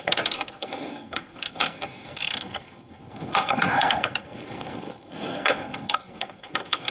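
Irregular clicks, knocks and short scrapes of a fishing-rod holder and its mounting bracket being handled and taken apart on a mountain bike frame.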